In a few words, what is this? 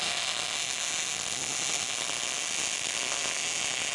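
MIG welder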